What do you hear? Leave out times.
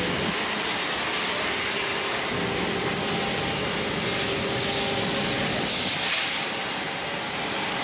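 CNC diamond edge-grinding machine for car-window glass running, its diamond-wheel spindle grinding the glass edge under coolant water. A loud, steady machine noise with a low hum and a higher steady tone.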